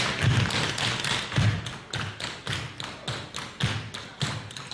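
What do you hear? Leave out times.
Group of dancers doing traditional Newfoundland/Irish tap dancing in hard shoes on a wooden floor: fast, rhythmic tapping of many feet.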